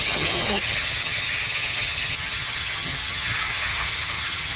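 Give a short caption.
Egg-and-flour-coated chicken pieces deep-frying in hot oil in a pot, making a steady, dense sizzle.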